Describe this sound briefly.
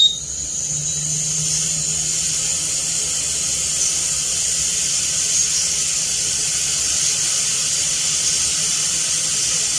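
Hot-air rework station blowing a steady hiss of hot air over a newly placed charging IC on an iPhone logic board to reflow its solder.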